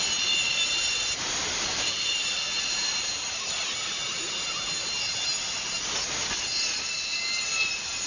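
Angle grinder running steadily with its disc biting into the steel wall of an old gas bottle, a high whine over a harsh hiss. It starts abruptly at the very beginning and keeps on without a break.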